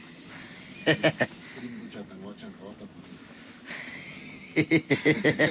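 Laughter in short rapid bursts: a brief laugh about a second in and a longer run of quick laughs near the end, with low murmured talk between.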